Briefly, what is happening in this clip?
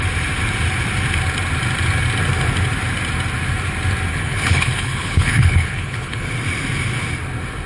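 Wind rushing over a GoPro's microphone during a parachute descent under canopy.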